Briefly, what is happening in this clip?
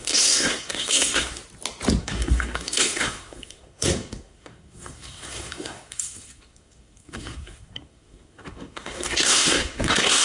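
Hands squishing and kneading a large batch of glossy slime: wet crackling squelches in irregular bursts, with short pauses between.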